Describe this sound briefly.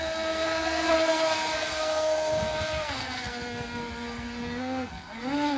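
Electric motor and propeller of a 960 mm RC yacht on a 4S LiPo, whining at speed as the boat runs over the water, with a hiss of spray.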